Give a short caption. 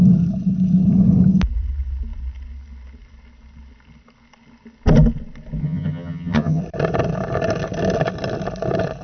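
Underwater sound as heard through a diver's camera housing: a muffled, steady low hum with water noise. It breaks off abruptly several times.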